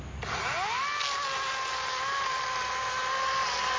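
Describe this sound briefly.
A short click.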